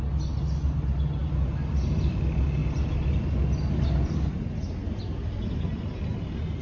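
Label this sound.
vehicle engine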